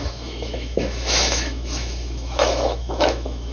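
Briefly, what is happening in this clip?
Taffeta fabric rustling and swishing in short bursts as it is handled and spread out on a floor.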